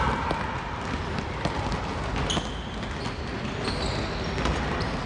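Many basketballs dribbled at once by children on a gym floor: a dense, irregular patter of overlapping bounces.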